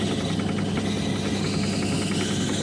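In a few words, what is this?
lathe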